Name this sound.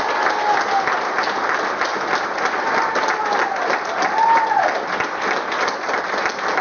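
audience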